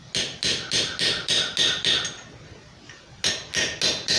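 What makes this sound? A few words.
hammer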